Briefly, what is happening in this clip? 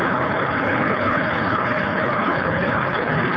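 Engine of a tracked Argo amphibious ATV working through deep wet holes.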